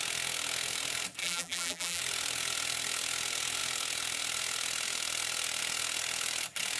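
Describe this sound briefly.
Impact wrench running on the rusted nut of a sway bar end link while a ratchet holds the bolt from below, spinning the nut off.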